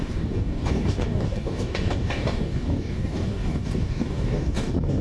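Passenger coach of the Jan Shatabdi Express running along the track: a loud, steady rumble with the sharp clack of wheels over rail joints several times.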